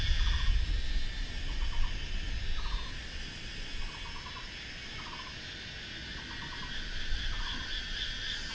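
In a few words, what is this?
insects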